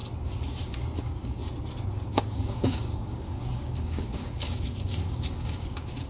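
Work gloves being pulled on: faint rustling with a couple of light clicks partway through, over a steady low rumble.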